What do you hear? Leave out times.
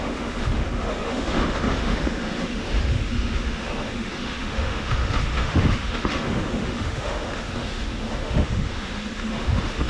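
Trek Slash 7 full-suspension mountain bike ridden down a dirt flow trail: tyres rolling on the dirt and the bike rattling and clattering over bumps, with wind rumbling on the microphone.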